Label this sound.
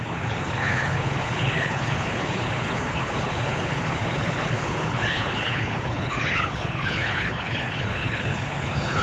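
bird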